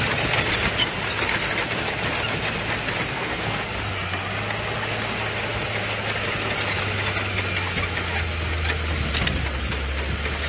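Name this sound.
diesel engine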